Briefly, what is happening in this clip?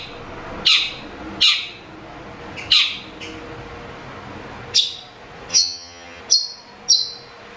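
Long-tailed shrike singing: rapid runs of sharp, high chirping notes in bursts, broken by short pauses.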